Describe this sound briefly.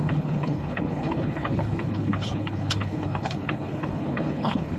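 Volvo FH 540 truck's 13-litre six-cylinder diesel running steadily, heard from inside the cab.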